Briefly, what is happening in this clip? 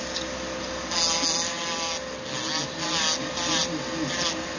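Electric nail drill (e-file) running with a steady whine, its bit grinding on an artificial nail in rasping bursts.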